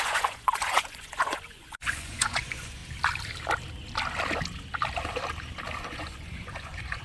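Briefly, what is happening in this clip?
Shallow paddy water sloshing and splashing as a person wades and works among rice plants, with stalks brushing and rustling.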